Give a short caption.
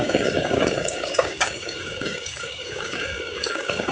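Heavy rain falling steadily.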